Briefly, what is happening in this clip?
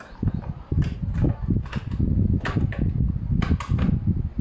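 Sharp plastic clicks and clatter of a cassette being loaded into a portable boombox's tape deck and the deck's buttons and door being pressed, over low bumps of handling.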